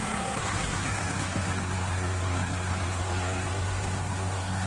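Engine of a light flatbed truck running, its low steady hum growing louder about half a second in as the truck pulls away.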